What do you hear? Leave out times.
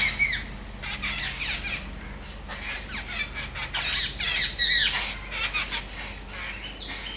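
A flock of babblers squawking and chattering.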